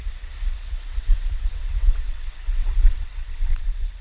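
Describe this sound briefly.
Wind rumbling on the microphone over small surf waves washing in shallow water.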